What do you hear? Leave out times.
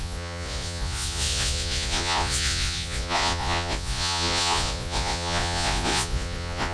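Tissue paper and paper packaging crinkling and rustling in several bursts as a small jewelry box is unwrapped and handled, with a few sharp clicks of fingers on the box.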